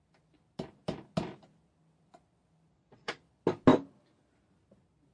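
Hammer taps on a small engine's flywheel as it is driven onto the crankshaft with its key, sharp metallic knocks in two groups of three, the last strike loudest. The flywheel is not seating on the shaft.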